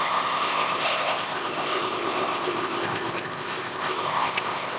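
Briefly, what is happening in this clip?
A Tri-ang model train running past: a small electric locomotive motor whines steadily along with the rattle of wagon wheels on the track.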